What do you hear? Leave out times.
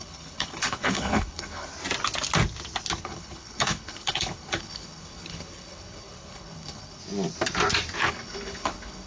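Irregular clicks and knocks inside a camper van, as its doors and fittings are handled.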